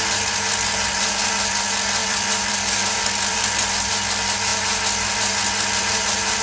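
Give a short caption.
An old belt-driven metal lathe switched on.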